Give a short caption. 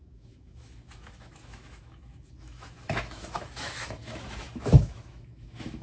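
Handling noise from a playard's plastic-and-fabric changing-table frame being fitted.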